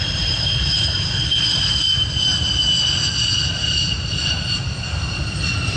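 F-15 Strike Eagle's twin turbofan jet engines on the runway: a steady low roar with a high engine whine that slowly falls in pitch as the jet moves past.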